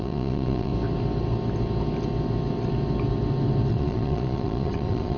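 Steady electrical hum of the room, with a few faint, scattered clicks from a mouth chewing a chocolate-covered cicada.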